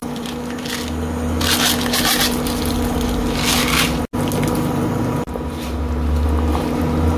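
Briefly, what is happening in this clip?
Scattered sharp clinks and knocks of a stainless steel cooking pot, its lid and a metal spoon, over a steady electrical hum.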